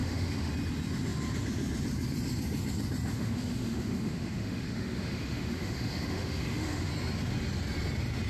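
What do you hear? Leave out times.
Union Pacific double-stack intermodal train's well cars rolling past, their steel wheels running on the rails in a steady, continuous noise that is strongest low down.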